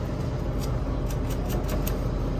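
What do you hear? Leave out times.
A steady low motor hum runs throughout, with faint light scraping and ticking.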